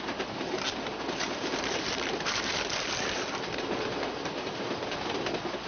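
Steady rumbling ride noise of a moving vehicle, with irregular clicks and rattles and a brief louder hiss about two and a half seconds in.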